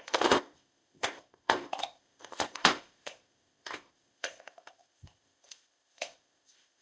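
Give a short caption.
Makeup compacts clicking and knocking against each other and the plastic drawer as they are picked out and set down one by one.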